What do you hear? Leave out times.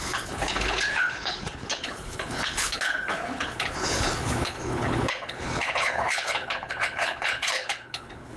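Steel frame of a Harbor Freight 1-ton folding shop crane being folded for storage: repeated metal clanks, knocks and rattles as the boom, legs and pins are handled.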